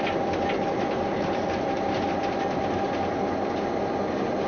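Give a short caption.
Diesel locomotive heard from inside its cab while it rolls along: a steady engine drone holding a couple of level tones, with occasional short clicks.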